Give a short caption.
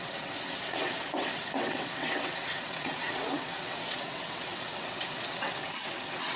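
Garlic cloves, shallots and fresh curry leaves sizzling in hot oil in a metal kadai, with a steady hiss. A spoon stirs them and knocks or scrapes against the pan several times.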